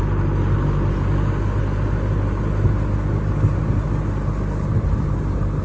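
Kubota M6040SU tractor's diesel engine running at a steady, even drone while pulling a tillage implement through a wet rice paddy.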